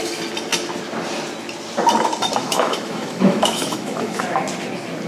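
Glass jars and kitchen utensils clinking and knocking on a counter as slime is handled, in irregular short clinks.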